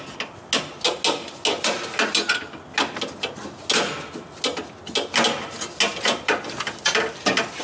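Irregular clicks and metal knocks as a bracket and the AC condenser are worked loose at the radiator support of a 1997–2001 Honda CR-V, with a denser run of quick clicks near the end.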